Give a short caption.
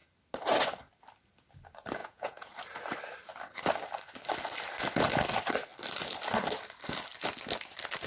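A foil trading-card pack wrapper being handled and torn open.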